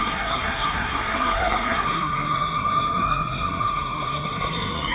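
Ambulance siren on an emergency run: a fast warbling yelp for about two seconds, then a long steady wail that slowly falls in pitch, over low traffic rumble.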